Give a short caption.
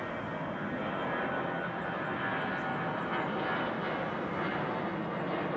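Airbus A320's twin jet engines at climb thrust just after take-off, a steady jet noise that grows louder as the airliner climbs out overhead.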